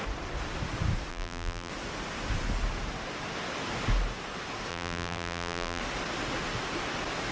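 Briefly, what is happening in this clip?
Small woodland waterfall and stream cascading over rocks: a steady rush of water.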